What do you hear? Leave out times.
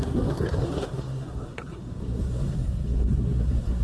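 An SUV's engine running low and steady as the truck crawls in low speed over loose rock.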